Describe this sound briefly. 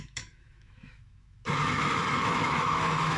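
Bamix hand-held stick blender running steadily while blending a smoothie in a glass jug.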